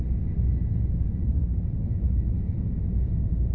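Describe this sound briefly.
Cabin noise of a Shinkansen bullet train running at speed: a steady, loud low rumble with a faint high whine that slowly falls in pitch.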